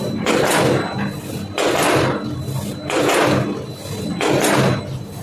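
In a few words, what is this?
packing machine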